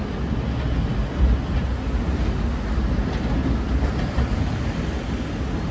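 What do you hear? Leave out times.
Narrow-gauge forest railway train running along the track, heard from an open passenger car: a steady low rumble of wheels and car, with a few faint clicks.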